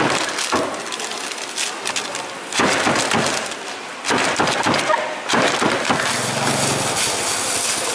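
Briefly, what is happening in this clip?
Quick runs of sharp chopping knocks on a wooden board, five runs of several strokes each: a metal blade cutter slicing stacks of roasted laver (gim) sheets.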